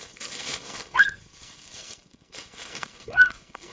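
Ferret giving two short, sharp squeaks, each rising quickly in pitch, about two seconds apart, over soft rustling of plush toys and fabric.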